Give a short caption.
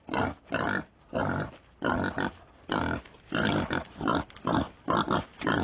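Animal calls in three parts.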